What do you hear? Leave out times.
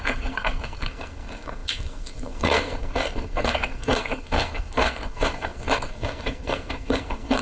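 Close-miked eating.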